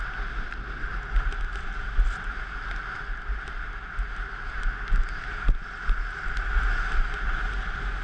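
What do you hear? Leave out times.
Wind rushing over the microphone of an action camera worn by a skier moving downhill, mixed with the steady hiss of skis running through snow. Low rumbling buffets from the wind that swell and ease.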